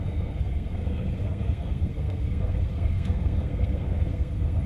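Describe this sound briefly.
Airbus A320 cabin noise on the approach: a steady low rumble of engines and airflow heard through the fuselage, with a faint steady hum above it.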